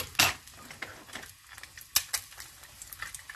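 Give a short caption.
An egg frying in hot cooking oil in a nonstick pan.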